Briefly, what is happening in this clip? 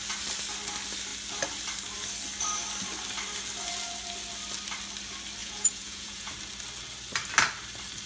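Spinach and butter sizzling in a frying pan while being tossed with metal tongs.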